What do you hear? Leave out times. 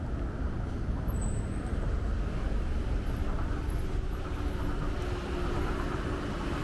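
Steady road traffic: cars passing close by on a multi-lane road, a continuous rumble of engines and tyres.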